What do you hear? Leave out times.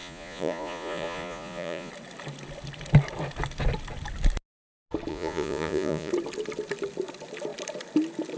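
Muffled water sound picked up by a submerged camera: sloshing and bubbling with scattered clicks and faint wavering tones.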